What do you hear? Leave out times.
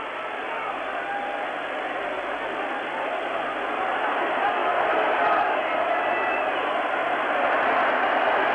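Arena crowd at an ice hockey game: a steady din of many voices with scattered shouts, heard through an old, muffled TV broadcast soundtrack.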